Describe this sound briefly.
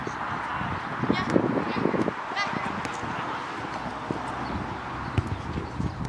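Outdoor sports-field ambience: distant voices calling across the field, with a few sharp thuds of soccer balls being kicked over a steady background hiss.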